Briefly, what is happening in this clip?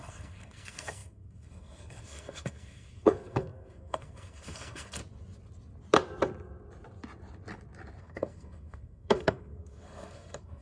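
Cardboard shipping box being opened and unpacked by hand: continuous scraping and rustling of cardboard flaps and paper.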